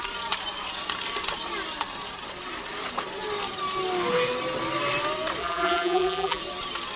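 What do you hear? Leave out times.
Hammer taps and clanks on steel square tubing as a table frame is fitted together.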